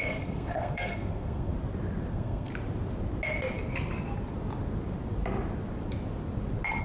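A small metal ladle clinking against the rim of a drinking glass as juice is ladled into it: several sharp clinks a second or more apart, each with a brief glassy ring.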